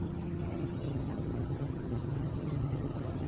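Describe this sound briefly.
Hong Kong double-decker tram running along its track, heard on board: a steady rumble with a low motor hum.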